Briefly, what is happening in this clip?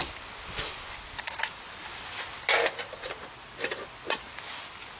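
Metal camp cookware being handled.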